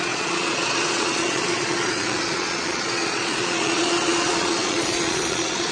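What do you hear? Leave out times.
Shark Stratos upright vacuum running on carpet.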